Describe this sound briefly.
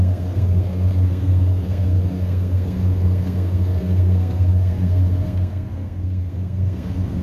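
Cabin cruiser under way at speed: a steady, loud low engine drone with wind and rushing water over it.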